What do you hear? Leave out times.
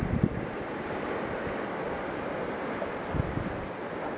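Wind buffeting the camera microphone in repeated gusts of low rumble.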